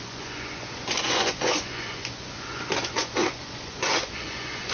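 Knife slicing the tape on a cardboard shipping box: short, faint scraping cuts in two quick runs, then a sharp click about four seconds in.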